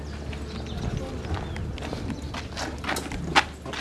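Scattered clacks and footsteps of several people moving a metal stretcher, with a sharper knock about three and a half seconds in. Low voices murmur underneath.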